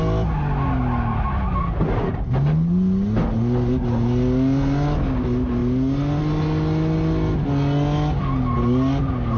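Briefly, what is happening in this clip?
Nissan Skyline R33 drift car's engine at high revs, heard from inside the cabin while it drifts, with tyres skidding.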